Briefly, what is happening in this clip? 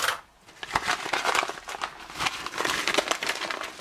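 Scissors cutting open a paper mailing envelope.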